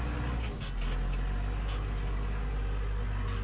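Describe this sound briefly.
Zetor tractor's diesel engine running under load while pulling a plough, heard from inside the cab.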